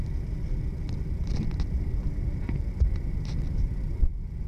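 Thin plastic bag with fish inside rustling and crinkling as it is handled close to the microphone, over a low wind rumble, with two sharp knocks about three and four seconds in.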